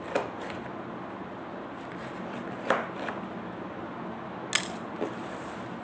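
Handling of an air pistol's cardboard box and plastic packaging: a handful of light knocks and clicks, the sharpest about three-quarters of the way in, over a steady hiss.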